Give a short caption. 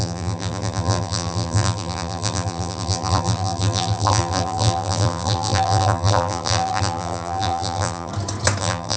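Thick blended orange-and-lemon pulp poured from a plastic blender jar through a funnel into a large plastic water bottle: a run of small irregular clicks and plops.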